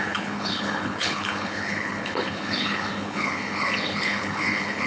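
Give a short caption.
Crows cawing again and again in the background over a steady low hum. Underneath are the quiet sounds of rice being mixed by hand on a steel plate, with a few sharp clicks.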